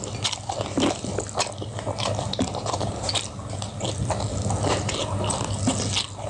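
Close-miked chewing of raw eggplant slices and rice eaten by hand: irregular wet mouth clicks and crunches, several a second, with fingers scraping and squishing rice on the plate.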